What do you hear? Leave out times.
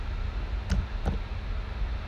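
Computer keyboard keystrokes: irregular, scattered clicks of typing.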